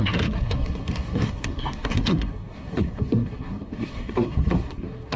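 Scattered knocks, clatters and rustles of gear being handled on a fibreglass boat deck, around a cooler lid and a plastic bag.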